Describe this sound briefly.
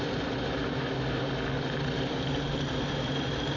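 Milling machine spindle running steadily while a reamer cuts through a hole in a small round metal part.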